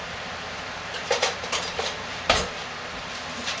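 Handling noise as a spatula is fetched: a few light clicks and one louder knock about halfway through, over a steady background hum.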